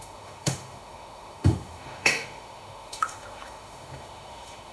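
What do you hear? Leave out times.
A spatula stirring watery rice and chicken in a nonstick pot, with liquid sloshing and dripping.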